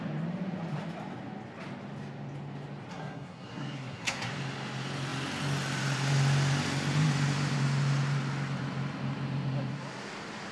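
BMW motorcycle engine running at a steady pitch as the bike is ridden past, swelling to its loudest around the middle and fading out about nine and a half seconds in. A few sharp clicks follow near the end.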